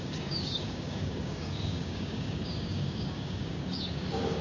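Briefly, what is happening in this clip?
Birds chirping.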